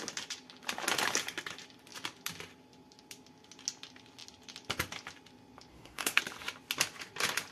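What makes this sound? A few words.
plastic bag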